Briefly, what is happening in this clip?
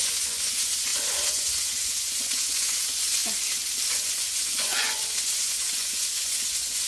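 Burgers and buns sizzling on a Blackstone flat-top griddle, with a metal spatula scraping and tapping on the steel cooktop now and then.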